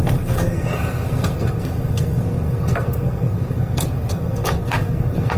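Irregular sharp clicks and taps from a laptop keyboard as it is handled and pressed into place in the opened laptop, about ten in all, the loudest about four and a half seconds in.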